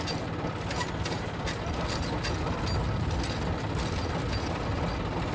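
Farm tractor engine running steadily at a low idle, with occasional light ticks.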